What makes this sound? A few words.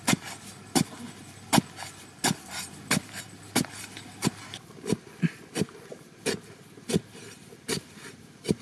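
digging bar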